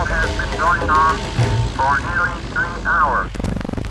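A man reporting live in a 1941 NBC radio broadcast from Honolulu. The voice is thin and narrow like a telephone line, over a steady low drone, with a short break and a few clicks near the end.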